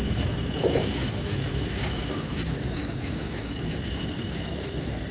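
Crickets trilling, a steady high-pitched drone that doesn't let up.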